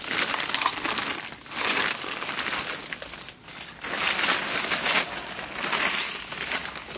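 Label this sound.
plastic bag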